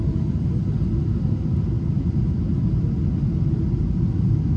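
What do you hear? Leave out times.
Steady low cabin rumble of a Boeing 777-300ER on approach with flaps extended, from its GE90 engines and the rushing air, with a faint steady whine above it.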